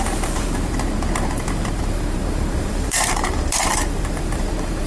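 Two short, sharp clicks about half a second apart, a little after three seconds in, over a faint steady hiss: a computer's controls being clicked and tried on a machine that won't work.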